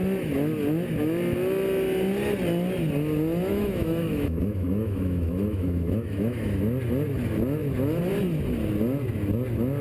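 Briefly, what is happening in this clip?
Snowmobile engine running steadily.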